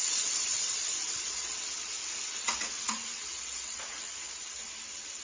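Malpua batter frying in hot oil in a kadhai: a steady sizzling hiss that slowly eases, with two short clinks about two and a half seconds in.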